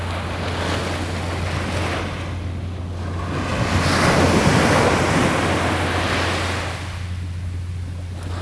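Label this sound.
ocean waves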